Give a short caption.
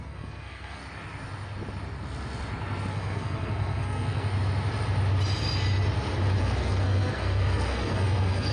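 KiwiRail diesel train passing.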